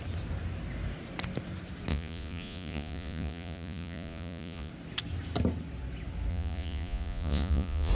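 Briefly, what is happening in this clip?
Scattered sharp clicks and taps of a spinning reel's metal parts being handled and fitted together during reassembly.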